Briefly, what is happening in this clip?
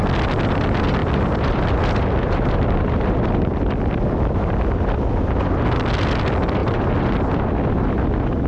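Loud, steady wind buffeting the camera microphone during a fast ski descent, with the hiss of skis running over snow.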